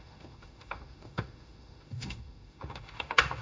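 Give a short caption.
Chunks of kalabasa squash being dropped into a stainless steel pot of broth, heard as a scattering of light clicks and knocks.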